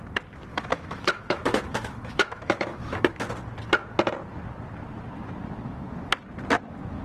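Skateboard clacking on concrete: a rapid run of sharp knocks as the board is flipped and stamped on, then a pause and two more knocks near the end.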